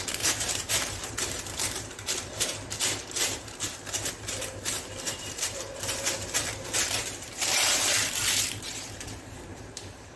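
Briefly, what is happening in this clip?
Paper backing sheets of edible silver leaf rustling and crinkling as they are pressed onto laddus by hand and peeled away, in quick irregular scratchy strokes.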